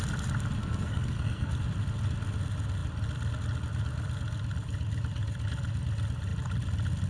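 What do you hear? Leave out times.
Vehicle engine running under way.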